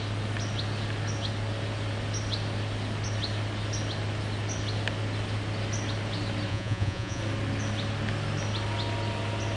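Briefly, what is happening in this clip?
Open-air countryside ambience under a steady low hum.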